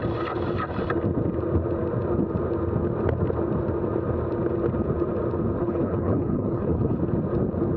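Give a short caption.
Steady wind rush buffeting a bicycle-mounted camera's microphone, mixed with tyre noise on pavement at road-bike cruising speed.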